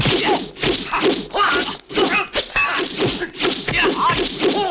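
Fight soundtrack from a Hong Kong kung fu film: a rapid, unbroken run of hit and swish effects mixed with the fighters' shouts and grunts.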